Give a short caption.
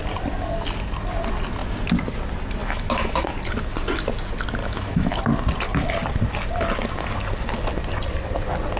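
Close-miked chewing and lip smacks of people eating stir-fried chicken liver and chicken feet with rice by hand, with scattered short clicks.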